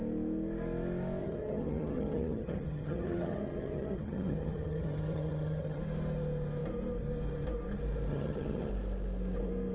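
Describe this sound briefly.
The V8 engine of a 1991 VN Commodore touring car at full racing load, heard from inside the cabin: its note climbs steadily through each gear and drops sharply at the gear changes, several times over.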